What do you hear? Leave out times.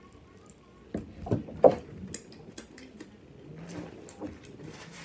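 Wet mouth sounds of someone eating snow crab in seafood boil sauce and licking sauce from her fingers: scattered smacks and clicks.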